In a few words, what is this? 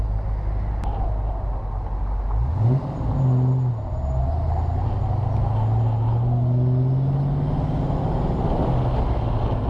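car engine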